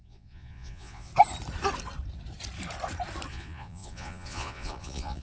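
Wind rumbling on the microphone, with a dog making a few short, high sounds; the sharpest is about one and a half seconds in.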